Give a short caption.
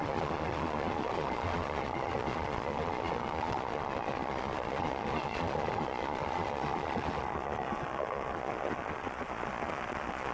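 Passenger train coaches passing at speed, their wheels clattering over the rails in a steady din.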